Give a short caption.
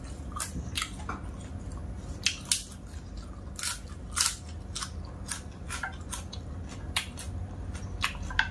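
A person eating dry instant noodles close to the microphone: chewing and wet mouth smacks heard as many short sharp clicks.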